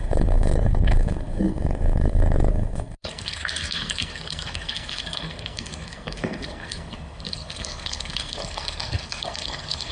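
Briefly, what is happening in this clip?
Cat lapping water from a bowl with its tongue: a long run of quick, fine wet clicks and drips.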